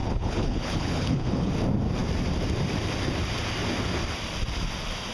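Heavy rain pouring down in a storm, with gusting wind buffeting the microphone into a steady low rumble.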